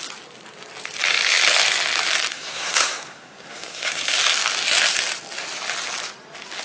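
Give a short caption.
Homemade slime being squeezed and worked by hand.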